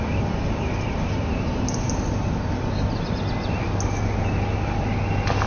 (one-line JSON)
{"title": "R. Actriz Palmira Bastos, Lisboa, Portugal - Spring will arrive, early bird activity (2)", "date": "2021-02-16 04:40:00", "description": "birds from the window, before sunrise\nsome machinery is heard also", "latitude": "38.75", "longitude": "-9.11", "altitude": "65", "timezone": "Europe/Lisbon"}